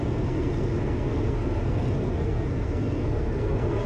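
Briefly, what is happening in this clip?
Cabin noise of a Dynamic WT9 light aircraft: the piston engine and propeller drone steadily with airflow noise through the final approach and the landing roll.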